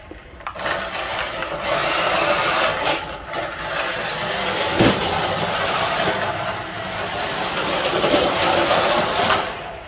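Small electric drive motor and gears of a toy RC car whirring as it drives and spins its wheels on a slippery wooden floor, with brief pauses and one sharp click about halfway through.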